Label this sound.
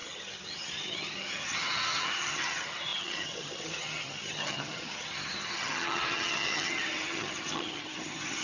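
RC car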